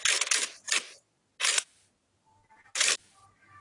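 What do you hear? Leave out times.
Irregular clicks and soft low thumps from a computer's mouse and keyboard picked up by a desk microphone.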